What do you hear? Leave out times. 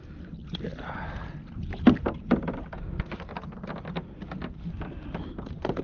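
Irregular knocks and clatter of handling on a kayak, with splashing water, as a hooked whiting is brought in and landed.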